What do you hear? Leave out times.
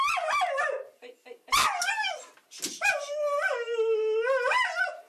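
A dog howling and yelping over and over in long, wavering cries with short sharp barks between them, worked up by a cat outside.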